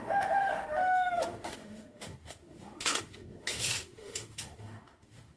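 A rooster crowing for about a second and a half at the start, in two parts. Two short, harsh noises follow about two and a half and three and a half seconds in.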